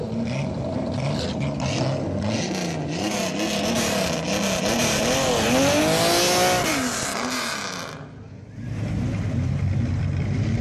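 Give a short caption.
Modified classic Nissan Skylines' engines revving through loud modified exhausts, the throttle blipped up and down again and again as the cars drive off.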